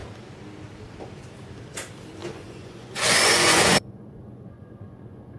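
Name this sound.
cordless drill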